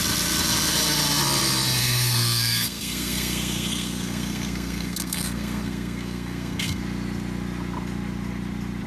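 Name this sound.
angle grinder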